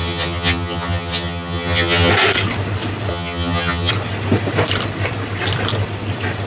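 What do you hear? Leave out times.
Close-up wet chewing and mouth sounds of a person eating steamed pork momos and chicken lollipop by hand.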